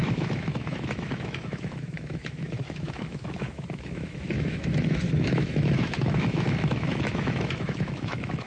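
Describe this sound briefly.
Loud rushing noise like wind and surf, with a steady deep rumble beneath and many crackles.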